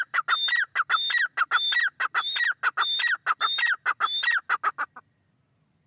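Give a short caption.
A grey francolin calling. A couple of single notes come first.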